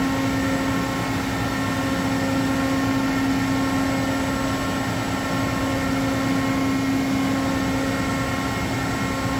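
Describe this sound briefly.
Doosan DCM 2740 CNC bridge mill running, a steady machine hum with several held tones as its ram and head move.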